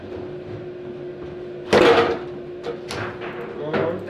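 Table football shot: a sharp loud bang about two seconds in as the ball is struck and hits the goal, scoring, followed by a few lighter clicks of ball and rods.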